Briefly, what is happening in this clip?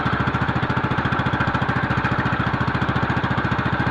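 Small boat engine running steadily at idle while the crab net is hauled.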